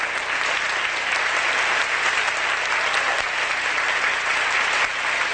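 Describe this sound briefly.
Audience applauding steadily, rising in just after a last orchestral chord cuts off.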